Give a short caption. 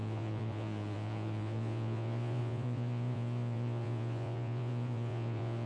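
Spitfire's V12 piston aero engine running steadily.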